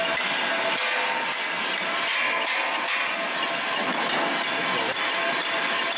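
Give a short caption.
Snack-food extrusion line running.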